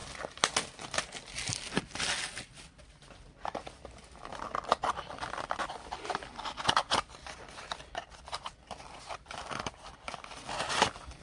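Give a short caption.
A trading-card mini box being torn open and its foil card packs crinkling in the hands: an irregular run of tearing, crackling and rustling packaging.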